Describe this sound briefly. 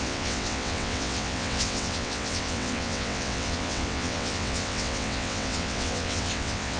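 Heavy rain falling steadily on a wet concrete path and grass, a constant hiss dotted with many fine drop patters.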